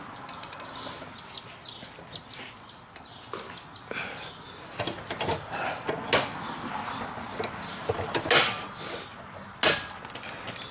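Metal tools knocking and clanking on a tow truck's hydraulic cylinder clamped in a pipe vise. Scattered light clicks and knocks, then three sharp metal bangs in the second half, the loudest about three-quarters of the way through.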